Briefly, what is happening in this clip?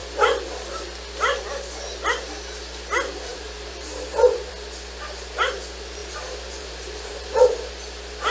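A dog barking repeatedly.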